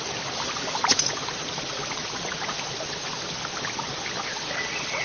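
Forest creek flowing steadily, an even sound of running water, with one brief sharp sound about half a second in.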